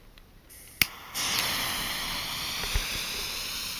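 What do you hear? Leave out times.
Weco 'Gold und Silber Regen' firework fountain.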